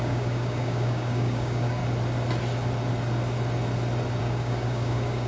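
Steady low hum over an even hiss: the background drone of running commercial-kitchen equipment.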